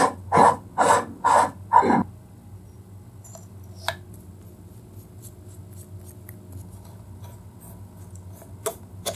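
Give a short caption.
Metal parts of a Gressel bench vise being handled and fitted: light clicks and scrapes.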